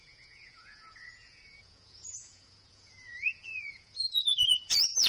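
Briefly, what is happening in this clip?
White-rumped shama lure call.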